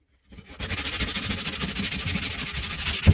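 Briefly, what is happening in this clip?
Sandpaper rubbed back and forth by hand along an oak hatchet handle, in four long spells of steady strokes broken by short silent gaps.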